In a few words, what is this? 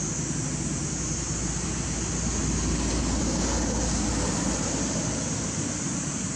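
ambient noise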